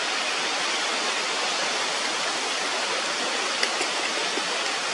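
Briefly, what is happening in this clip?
Steady rushing noise with a few faint clicks and taps here and there.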